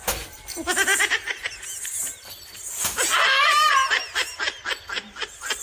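People laughing, with a louder burst of laughter about three seconds in, mixed with short clicks and knocks.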